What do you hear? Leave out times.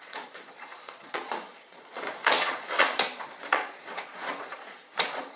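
Irregular clicks, taps and scraping of hands working on fittings inside a model jet's fuselage.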